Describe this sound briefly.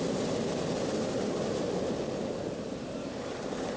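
Surf washing up a pebble beach, the water drawing back over the stones so they tumble and rattle.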